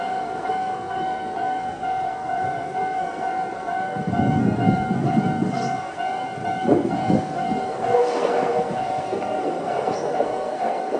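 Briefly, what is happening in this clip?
Level-crossing warning bell of the older standard type, sounding steadily while the barriers are down.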